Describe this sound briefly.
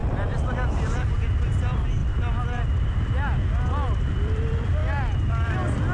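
Wind blasting across the camera microphone during a tandem skydive.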